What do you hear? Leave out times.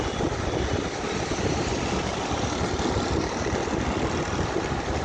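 Road traffic heard from a moving vehicle: a steady rush of wind noise and engine hum, with motorcycles and cars running close by.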